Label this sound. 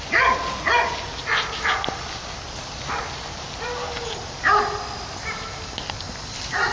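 animal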